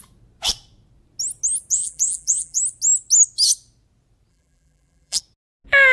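A small animal gives two short squeaks, then a rapid run of about a dozen very high-pitched chirps, about five a second, lasting a couple of seconds. Near the end a cat starts a meow.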